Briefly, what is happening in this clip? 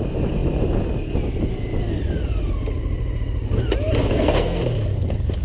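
Honda Africa Twin's parallel-twin engine pulling under throttle up a steep rocky dirt climb, heard close up from the bike with a heavy rumble.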